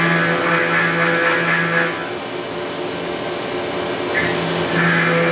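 CNC milling machine cutting a part under flood coolant: the cutter's steady pitched whine and the coolant spray. The cut eases off about one and a half seconds in and comes back loud near the end, as the tool works pass after pass.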